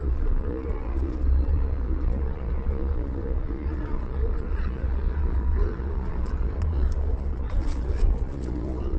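A steady low rumble with indistinct voices talking underneath.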